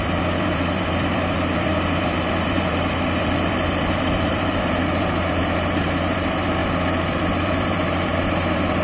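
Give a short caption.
Diesel engine of a truck-mounted Putzmeister concrete boom pump running steadily with a low, even drone, powering the hydraulics as the boom unfolds.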